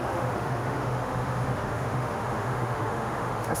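Steady background room noise: a constant low hum under an even hiss, with no distinct events.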